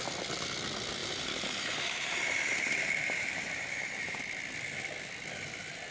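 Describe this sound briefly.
Battery-powered TrackMaster motorized toy train running on plastic track, its small electric motor whining, the pitch drifting slowly down.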